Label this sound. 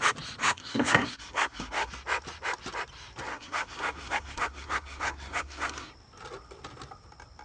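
smoker bellows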